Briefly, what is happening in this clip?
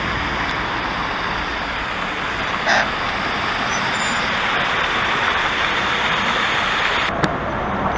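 Wind and road noise while riding a loaded touring bicycle on a road.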